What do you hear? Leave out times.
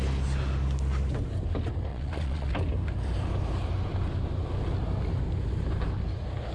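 A fishing boat's engine running with a steady low hum, over wind and water noise.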